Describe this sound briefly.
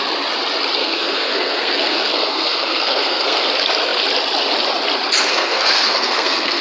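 Shallow rocky stream rushing and splashing over stones in a steady rush of water.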